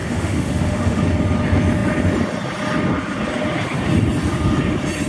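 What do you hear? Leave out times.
Freight cars rolling past on the rails with a steady rumble of wheels on track.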